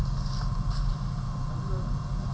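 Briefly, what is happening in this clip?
Steady low hum, with light rustling and soft taps of sheets of tracing paper and drawing paper being handled and laid over one another.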